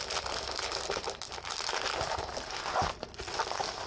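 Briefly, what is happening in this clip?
Clear plastic packaging of a diamond painting kit crinkling and rustling in irregular small crackles as it is handled.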